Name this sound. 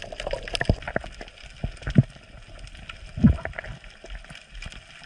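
underwater water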